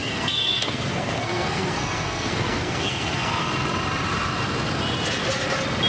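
Roadside street ambience: the steady rumble of passing traffic.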